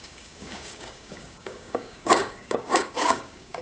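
A few short scraping strokes on plywood, starting about halfway through, as a tool or pencil is drawn over the wood.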